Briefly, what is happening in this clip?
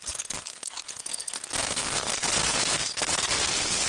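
Manual chain hoist clicking rapidly as its hand chain is worked, its ratchet and gears letting a power hammer's ram down into place.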